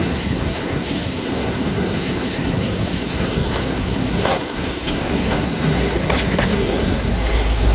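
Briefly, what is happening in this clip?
Steady rushing noise of wind and falling snow outside a window.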